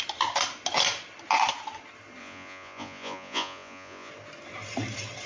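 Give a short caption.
A metal spoon clinks and scrapes against glass and steel bowls as chopped onion is tipped into a steel bowl of egg-and-flour batter. After a short lull, a wire whisk stirs the batter with a soft steady scraping and light, fairly regular taps against the bowl.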